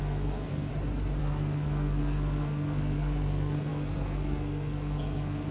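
Cabin running noise of an MTR CRRC Qingdao Sifang Q-Train electric multiple unit in motion: a steady rumble with a steady low hum and a fainter higher hum that cuts in and out.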